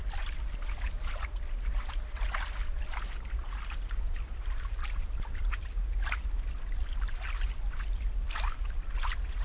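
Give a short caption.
Water trickling and bubbling in a steady run of irregular small splashes and pops, over a constant low hum.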